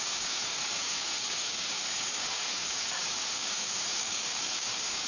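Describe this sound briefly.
Fiber laser cutting machine cutting silver sheet, its assist-gas jet at the cutting head giving a loud, steady high hiss.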